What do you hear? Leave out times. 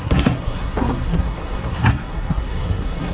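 Choppy sea water slapping and splashing irregularly against a small boat's hull, over a steady low rumble.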